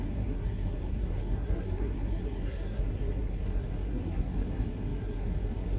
Easter Rd, Edinburgh, UK - Lidl construction site
Lidl construction site, Easter Road, 19th June 2018, recorded from my bedroom window
12 June 2018, 09:48